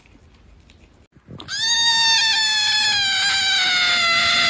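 A white kitten giving one long, loud meow that starts about one and a half seconds in and slowly falls in pitch, ending just before the close. Before it, faint crunching of a cat chewing a corn cob.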